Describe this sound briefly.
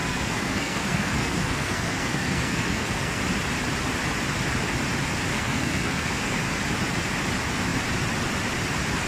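Small waterfall pouring over rock ledges and splashing down the cascade below: a steady, unbroken rush of water.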